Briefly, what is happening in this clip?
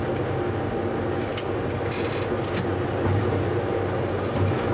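Diesel engine of a DSB class MK shunting locomotive running steadily, heard from its cab while it creeps through the yard. A few clanks and knocks break in now and then.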